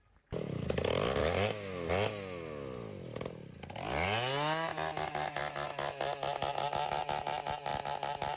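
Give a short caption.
Stihl two-stroke chainsaw cutting through a tree trunk.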